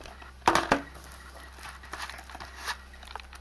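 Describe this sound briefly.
Plastic DVD case being handled.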